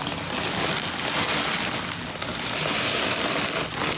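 Zip-top plastic bag crinkling as crushed Oreo crumbs are poured and shaken out of it into a bowl of cookie dough, loudest about one and a half seconds in.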